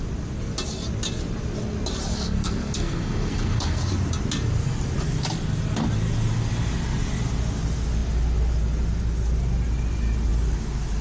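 Low rumble of passing road traffic, building up through the middle and easing off near the end. Several sharp clicks and clinks come in the first half.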